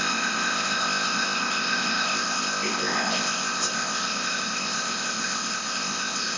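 X-axis power feed of a Millport Blue Rhino 1660 bed mill traversing the table: its DC servo motor runs steadily, a constant whine of a few steady tones over a hiss.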